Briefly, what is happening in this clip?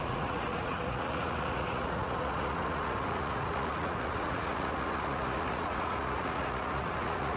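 City buses' diesel engines running amid street traffic.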